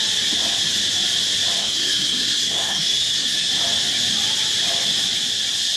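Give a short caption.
Loud, steady, high-pitched chorus of tropical jungle insects at dusk, a continuous drone with no letup. A stereo plays faintly underneath for most of it.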